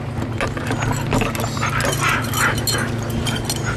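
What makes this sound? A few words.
dog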